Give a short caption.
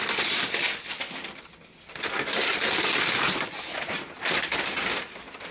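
Brown kraft packing paper crumpling and rustling in irregular bursts as it is pulled and pushed about inside a cardboard shipping box, with the box's cardboard flaps being handled.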